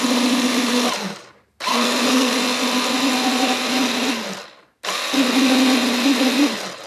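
Electric mini food chopper mincing hot pepper and garlic very finely. It runs in three bursts of about two to three seconds each. Each burst is a steady motor hum with the blades whirring, winding down as it stops.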